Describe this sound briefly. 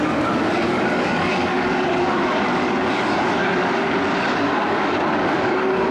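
Engines of several dirt-track race trucks running at speed around the oval. The level stays steady, with the notes of more than one engine mixed together.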